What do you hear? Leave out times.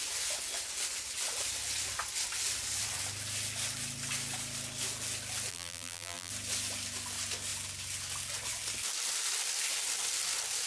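Plastic-gloved hands crinkling and handling sticky ripe jackfruit flesh, with many small clicks over a steady hiss.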